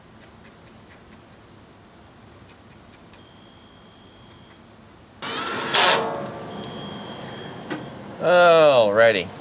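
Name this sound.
metal sheet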